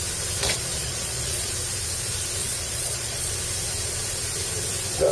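Electric heat gun running: a steady hiss of blown air. One sharp click comes just under half a second in.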